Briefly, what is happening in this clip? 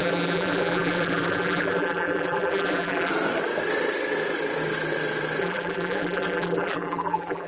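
Ninja Foodi Power Blender Ultimate System's motor spinning the shredding disc as carrots are pushed through the feed chute.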